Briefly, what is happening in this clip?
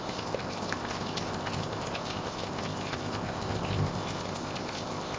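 Water trickling and splashing steadily from a small pump-fed fountain built into a Halloween prop.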